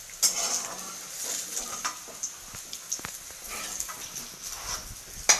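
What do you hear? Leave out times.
Metal slotted spatula scraping and clinking against a steel kadai and plate as fried soybean chunks are lifted out, with oil sizzling in the pan.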